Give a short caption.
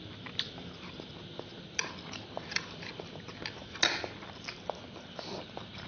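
Close-miked mukbang eating: chewing and slurping spicy instant noodles, with many short wet mouth clicks and smacks.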